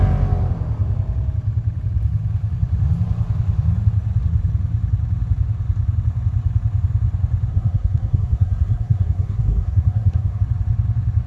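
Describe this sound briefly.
Side-by-side UTV engine running at low, steady revs.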